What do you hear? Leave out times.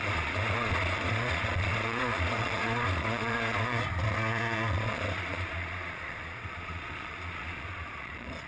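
Dirt bike engine running under the rider, revving up and down as the throttle is worked, heard close from a helmet-mounted camera.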